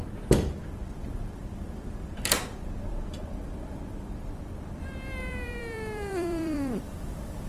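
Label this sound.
cat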